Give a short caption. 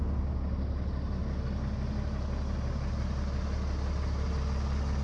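2001 Sterling Acterra service crane truck's engine idling steadily.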